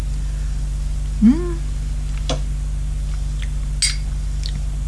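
A steady low electrical hum, with a short rising "mm" from a voice about one and a half seconds in. A few light clicks come from a metal teaspoon against a glass coffee mug, the sharpest about four seconds in.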